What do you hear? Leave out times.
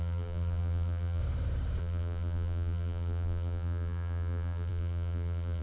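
Motorcycle riding along: a steady, low engine rumble with road and wind noise.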